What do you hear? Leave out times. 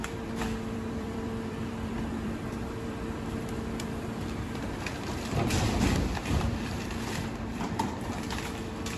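Mack rear-loader garbage truck running with a steady hum while demolition debris is thrown into its Leach hopper and packed. Wood planks, boxes and bags clatter, knock and crack as they land and are crushed, with several louder bursts of clatter through the stretch.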